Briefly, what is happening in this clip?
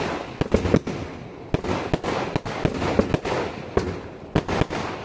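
Aerial fireworks going off in rapid succession: a dense run of bangs and crackling bursts, one after another, with only brief lulls.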